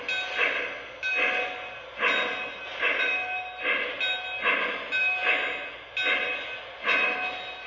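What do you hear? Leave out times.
Lionel O-gauge Western Maryland Shay steam locomotive's onboard sound system.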